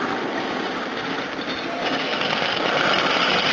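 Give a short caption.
Miniature 5-inch gauge ride-on train running on the track.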